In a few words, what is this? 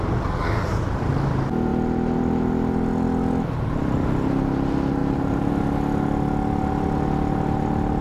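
motorcycle engine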